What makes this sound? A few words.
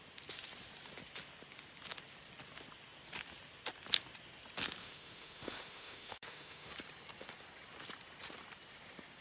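insects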